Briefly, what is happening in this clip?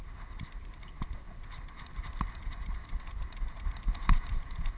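Dog's running footfalls jolting a harness-mounted camera in a steady rhythm of thuds and rattles.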